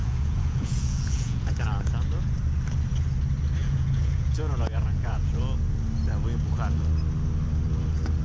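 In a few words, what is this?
wind noise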